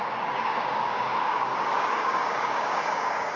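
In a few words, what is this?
jet engine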